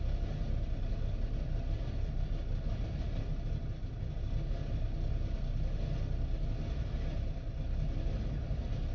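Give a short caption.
Stock car engine being started: two sharp clicks.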